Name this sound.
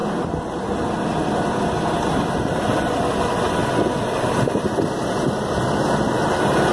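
bus engine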